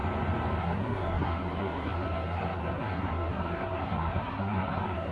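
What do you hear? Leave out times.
A 15 kg stainless-steel front-load washing machine running steadily through its cycle: an even low motor hum with a faint constant whine over it.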